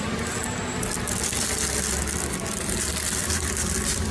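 Low rumble of a passing motor vehicle, swelling from about one and a half seconds in, with the paper sandwich wrapper crinkling under the hands.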